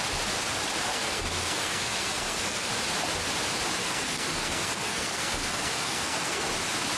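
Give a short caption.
Steady rush of running water at a small mountain-stream dam, with a few faint knocks.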